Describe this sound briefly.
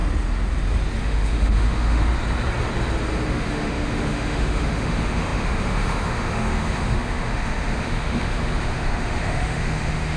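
Steady rumble of road traffic and distant passenger trains.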